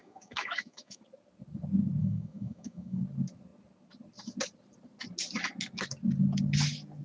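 Trading cards and a hard plastic card holder being handled: scattered small clicks, taps and light scrapes of card stock and plastic, with two brief low rumbles, about one and a half seconds in and near the end.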